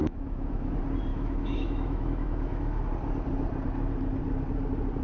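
Motorcycle engine running steadily while riding at speed, with wind rushing past the microphone. Just after the start the sound drops suddenly to a slightly quieter, steady engine drone.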